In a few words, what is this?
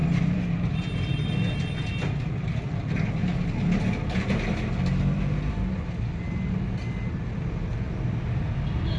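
microwave oven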